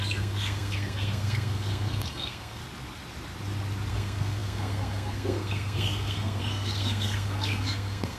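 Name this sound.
bird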